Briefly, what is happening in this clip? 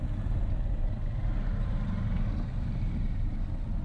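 Street traffic of scooters and motorbikes, with a steady low rumble of wind on the microphone.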